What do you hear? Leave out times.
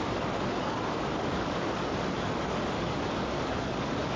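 Steady, even rushing outdoor noise with no distinct events in it.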